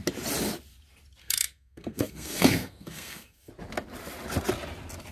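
Cardboard box being handled and opened: several rough scraping and rubbing sounds of cardboard, with a short sharp crack about one and a half seconds in and a few light clicks later.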